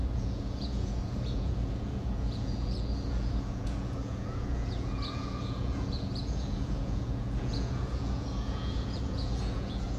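Steady low background hum with scattered short bird calls.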